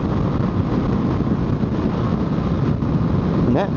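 Yamaha Factor 150 single-cylinder four-stroke motorcycle engine running steadily while riding, mixed with wind and road noise.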